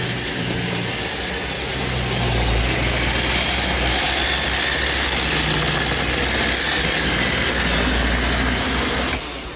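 Robot vacuum cleaners running on upholstery: a steady whirr of suction motor and brushes with a low hum, growing louder in the middle and cutting off suddenly near the end.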